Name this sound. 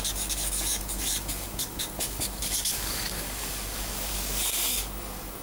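marker pen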